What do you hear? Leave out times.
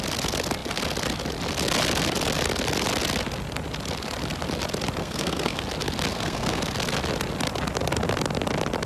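Twin Honda BF225 V6 four-stroke outboards running at speed under a planing boat, with rushing water and heavy wind buffeting on the microphone that rises and falls in gusts.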